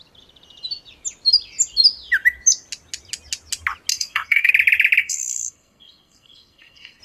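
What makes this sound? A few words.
nightingale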